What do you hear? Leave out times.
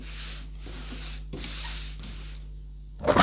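Large cardboard model-kit box being handled and turned over: several short rustling scrapes of cardboard rubbing.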